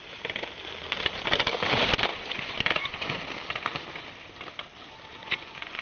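Mountain bike riding fast down a dirt trail: its tyres crackle over loose dirt, twigs and stones and the bike rattles, loudest about one and a half seconds in as it passes close, then fading as it rides away.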